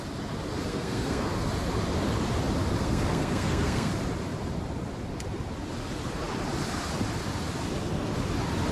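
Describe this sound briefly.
Sea waves breaking and washing over shoreline rocks.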